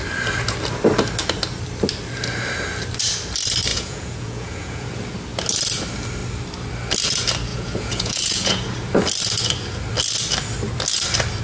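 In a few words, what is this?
ratchet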